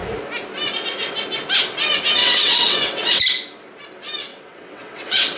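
Peach-faced lovebird chirping, a quick run of high calls with the loudest, sharpest one about three seconds in and another short call near the end.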